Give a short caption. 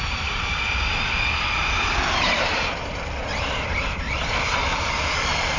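Arrma Kraton 6S BLX 1/8-scale RC monster truck driving on asphalt. Its brushless motor whines, rising and falling in pitch several times as it speeds up and slows, over a hiss of tyre noise.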